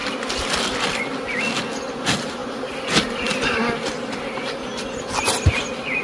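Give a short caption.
Honeybees buzzing steadily around an opened hive, with intermittent rustling and knocks as the frames are covered with a plastic sheet.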